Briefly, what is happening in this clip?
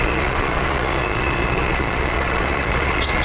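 Steady distant rumble of an SU45 diesel locomotive and its regional train approaching along the line.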